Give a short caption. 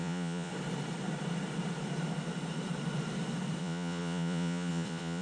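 Ocean surf breaking and washing over shoreline rocks: a steady rushing rumble.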